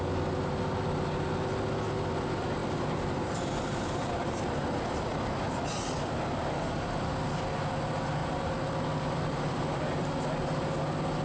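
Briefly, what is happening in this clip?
Inside a moving bus at steady speed: engine and tyre noise, a constant low drone with a faint whine above it.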